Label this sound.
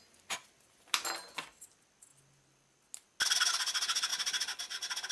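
handsaw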